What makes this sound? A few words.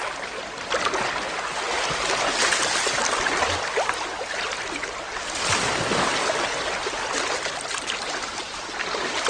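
water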